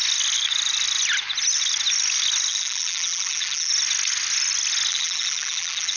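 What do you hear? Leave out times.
European greenfinch nestlings begging at the nest as an adult feeds them.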